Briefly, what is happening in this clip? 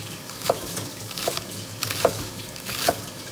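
Cleaver shredding cabbage on a thick wooden chopping board.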